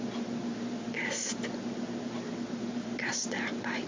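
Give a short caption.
Soft whispering.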